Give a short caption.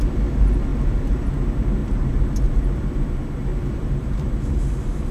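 Car driving at road speed heard from inside the cabin: steady engine and tyre rumble.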